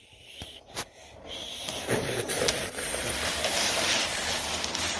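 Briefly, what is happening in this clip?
Battery-powered toy train engine running along plastic track and pulling its cars close past, a steady whirr with many small clicks of wheels on the track.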